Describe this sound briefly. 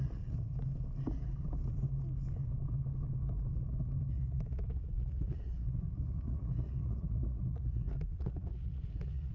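Wind buffeting the microphone of a camera riding along on a mountain bike, a steady low rumble mixed with tyre noise over grass and leaves.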